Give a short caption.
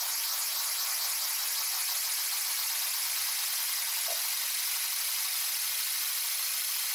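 A 3D-printed nutating-disk (wobbling-disk) air engine runs fast on compressed air and spins a propeller, making a steady high-pitched whir.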